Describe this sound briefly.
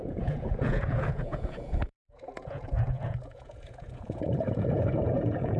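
Muffled underwater noise heard by a GoPro 7 in its waterproof housing: a steady low rushing rumble with scattered sharp clicks and knocks.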